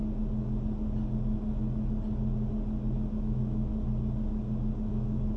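An engine running steadily: a constant hum with a lower throb that pulses a little more than once a second.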